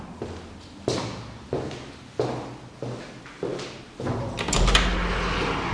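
Footsteps on a bare hard floor in an empty, echoing room, five steps about 0.6 s apart. Then a plastic window's latch clicks and a steady rush of outdoor wind comes onto the microphone for the last second and a half.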